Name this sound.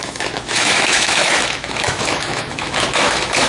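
plastic bag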